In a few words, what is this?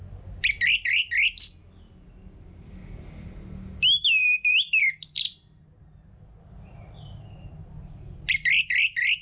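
thrush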